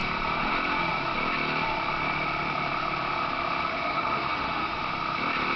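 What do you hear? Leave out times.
Dirt bike engines running at low speed over a rough track, rising and falling in pitch several times as the throttle opens and closes, with a few knocks from the rough ground.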